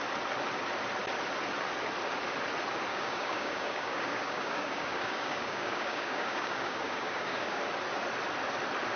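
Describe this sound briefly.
Small waterfall, a thin curtain of water falling onto rocks and into a pool, splashing steadily without change.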